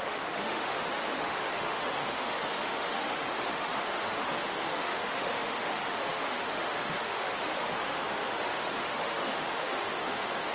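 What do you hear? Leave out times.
Mountain stream flowing, a steady, even rush of water.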